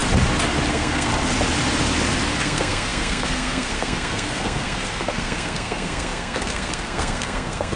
Kalamaja park (former cemetery) - A sonic walk and deep listening to Kalamaja 1 (from Kai Center)
Recorded with a Zoom H4N Pro, pointed at the ground while walking together with 17 other people
A sonic walk and deep listening to Kalamaja - organised by Kai Center & Photomonth, Tallinn on the 3rd of November 2019.
Elin Már Øyen Vister in collaboration with guests Ene Lukka, Evelin Reimand and Kadi Uibo.
How can we know who we are if we don't know who we were?... History is not the story of strangers, aliens from another realm; it is the story of us had we been born a little earlier." - Stephen Fry